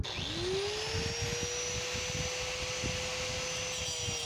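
Black & Decker 820 W angle grinder starting up: its motor spins up with a rising whine about a quarter second in, then runs at steady full speed, the pitch sagging briefly near the end.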